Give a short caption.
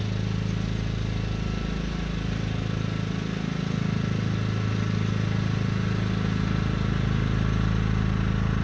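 John Deere riding lawn tractor's engine running steadily, growing louder as the tractor drives up close.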